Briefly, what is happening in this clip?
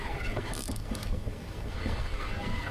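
Geese calling over a steady low rumble, with scattered light clicks and knocks.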